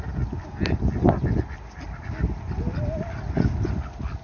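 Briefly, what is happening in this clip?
A flock of domestic ducks, white Pekin-type and mallards, quacking in scattered short calls over a low rumble.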